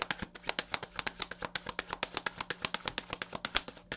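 A deck of tarot cards being shuffled by hand: a rapid run of crisp card-on-card clicks, about eight a second, stopping just before the end.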